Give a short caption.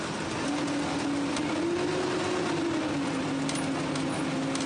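Fire truck's engine and drivetrain droning steadily inside the cab while driving, with faint rattles.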